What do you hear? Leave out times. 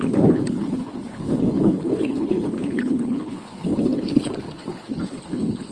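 Water sloshing and lapping around a man wading chest-deep and groping along the bottom by hand, with wind buffeting the microphone in uneven gusts.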